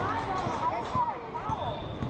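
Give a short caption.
Basketball game sounds in a reverberant gym: a ball bouncing on the hardwood floor amid the steady overlapping chatter and calls of players and spectators, with several brief high squeaks scattered through it.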